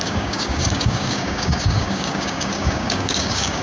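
Flat plastic craft wire being handled and pulled through a woven knot: irregular light rustling and clicking of the plastic strips, with a few soft low thumps, over a faint steady hum.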